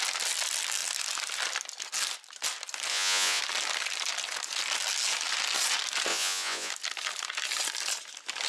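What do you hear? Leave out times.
Thin plastic wrapping around new shock absorbers crinkling and rustling loudly as it is handled and pulled open.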